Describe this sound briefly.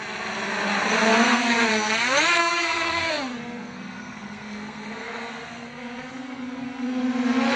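Electric motors and propellers of an acrobatic multicopter whining in the air, the pitch rising and falling with the throttle.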